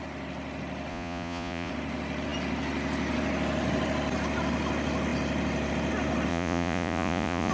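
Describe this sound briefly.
An engine idling steadily throughout.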